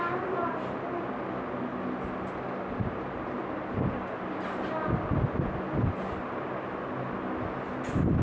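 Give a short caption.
A steady hum and rushing noise of the room.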